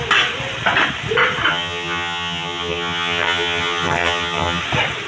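Chicken pieces sizzling in a frying pan with garlic, ginger, yogurt and spices, while a spatula stirs them. The spatula scrapes and knocks against the pan several times, roughly once a second, over a steady sizzle.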